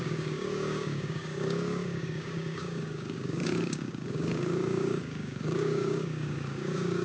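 Dirt bike engine running while riding, the revs swelling and falling back again and again as the throttle is opened and eased off.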